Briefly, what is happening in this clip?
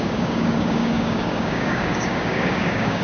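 Steady low background hum over calm water while a topwater lure is retrieved.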